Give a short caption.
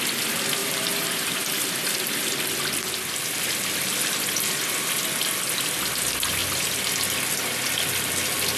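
Steady rain falling, a continuous hiss with many sharp ticks of individual drops scattered throughout.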